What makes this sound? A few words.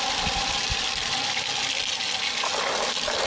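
running water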